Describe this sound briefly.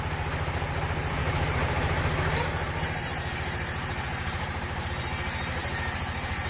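Sawmill band saw running under power, its blade cutting through timber with a loud, steady hiss over the hum of the drive.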